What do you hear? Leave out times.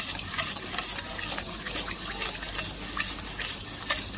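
A spoon stirring and scraping quickly around a stainless steel bowl of milk and sugar, dissolving the sugar.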